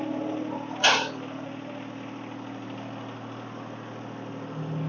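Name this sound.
tractor engine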